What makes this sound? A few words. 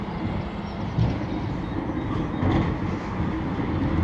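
lorry engine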